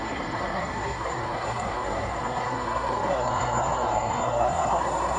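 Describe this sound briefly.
Radio-controlled hydraulic construction models' electric motors and hydraulic pumps running, a steady whine over a rough hum.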